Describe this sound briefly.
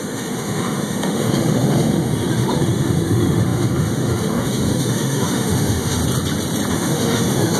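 Rain falling through a thunderstorm.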